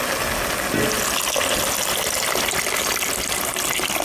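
Water poured into an enameled cast-iron Dutch oven full of sautéed vegetables, splashing and filling the pot from about a second in.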